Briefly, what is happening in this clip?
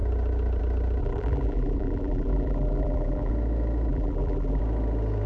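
Hitachi EX100 excavator's diesel engine starting: a couple of sharp clicks.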